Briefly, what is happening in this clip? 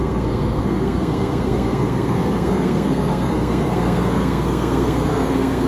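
Heavy diesel engine of a 2007 Peterbilt 386 semi tractor running at idle, steady and low.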